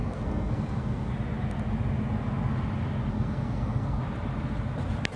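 1972 Chevrolet C20's 402 big-block V8 idling steadily, with a brief tick near the end.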